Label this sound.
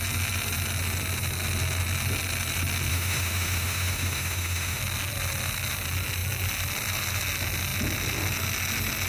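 toy motor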